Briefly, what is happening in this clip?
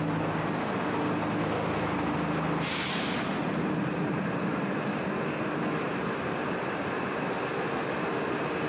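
SEPTA Broad Street Line subway train at a station platform.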